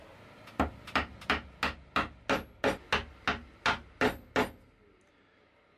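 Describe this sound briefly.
Mallet striking a chisel to chop a small mortise in cherry wood: one blow.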